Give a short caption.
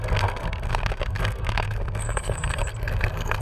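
A cyclocross bike ridden over rough ground: a steady deep rumble of wind and tyre noise under a constant rattle and clatter of the bike's parts.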